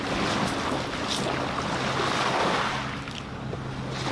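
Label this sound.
waves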